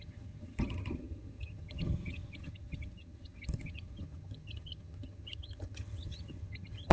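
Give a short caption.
Quail chicks peeping, many short high cheeps scattered throughout, over a steady low hum.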